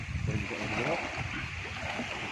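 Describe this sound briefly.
Small waves lapping and water sloshing in the shallows as a fishing net is hauled through the water onto the shore.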